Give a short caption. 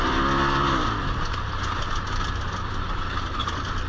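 Turbocharged Polaris RZR side-by-side running hard off-road, with a constant rush of wind and ground noise.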